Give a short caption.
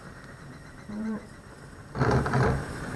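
Bunsen burner flame giving a steady rushing noise.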